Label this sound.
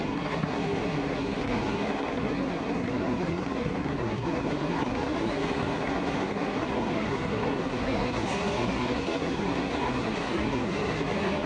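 freight train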